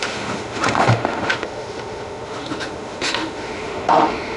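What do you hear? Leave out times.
Hands handling a small cardboard trading-card box.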